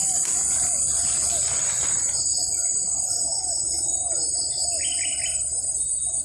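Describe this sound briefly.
Insects trilling steadily at a high pitch.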